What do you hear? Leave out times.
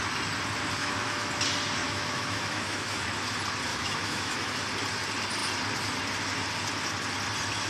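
Whiskey bottle filling line running: the conveyor and filling and capping machines give a steady mechanical hiss and hum with a faint constant tone.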